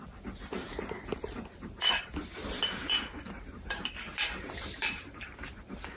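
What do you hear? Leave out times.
Metal spoon clinking and scraping against a ceramic bowl while someone eats.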